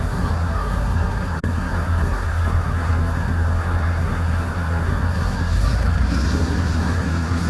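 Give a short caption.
Heavy diesel machinery running steadily with a constant low drone.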